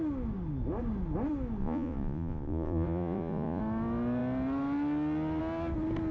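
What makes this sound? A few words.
motorcycle engine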